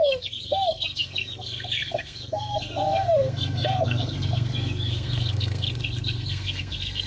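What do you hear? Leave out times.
Chickens clucking and a rooster crowing in several bouts, under a steady high-pitched chirring.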